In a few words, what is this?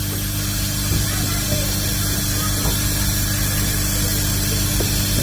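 running water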